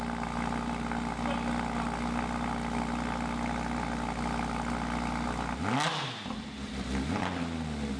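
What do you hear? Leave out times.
Lamborghini Huracán's V10 engine starting: a few clicks and a thump.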